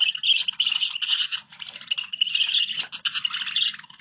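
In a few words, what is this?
budgerigar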